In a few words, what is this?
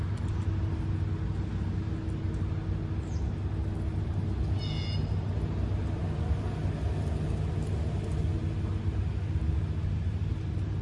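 traffic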